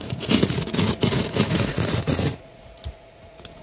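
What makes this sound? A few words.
utility knife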